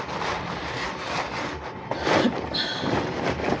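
Fabric rustling as a sewn cloth sleeve is handled and turned right side out by hand, with a couple of sharper crumpling sounds past the middle.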